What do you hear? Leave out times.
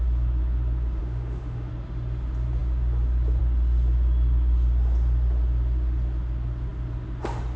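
A steady low rumble, with a few faint knocks.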